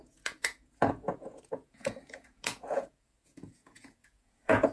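Irregular sharp clicks and taps of spice containers and a utensil being handled, with a louder knock near the end.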